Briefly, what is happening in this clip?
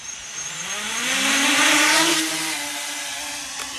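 Six-inch FPV quadcopter taking off.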